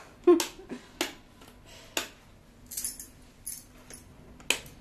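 A wall light switch clicking about half a second in, followed by a few scattered lighter clicks and knocks.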